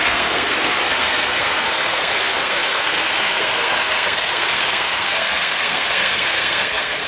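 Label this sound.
fountain firework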